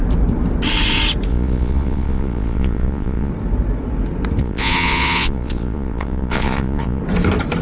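Electric precision screwdriver whirring in two short bursts, about half a second in and about four and a half seconds in, driving the small screws of a phone's bottom cover. Small clicks of tools and screws on the mat, over a low steady hum.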